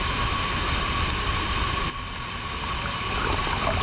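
Loud, steady rush of a waterfall crashing down at close range, heard from inside the falling spray; it dips slightly about two seconds in, then swells back.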